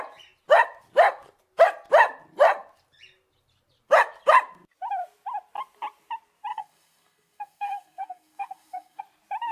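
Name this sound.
animals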